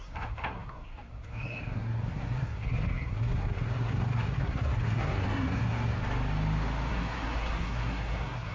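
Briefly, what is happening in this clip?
A motor vehicle's engine rumbling past.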